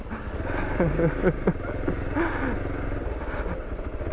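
Hero Xpulse single-cylinder motorcycle engine running steadily while being ridden over a rough off-road dirt trail.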